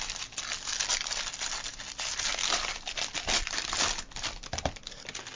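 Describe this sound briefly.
Bowman Chrome trading-card pack wrapper crinkling and crackling as it is torn open and handled.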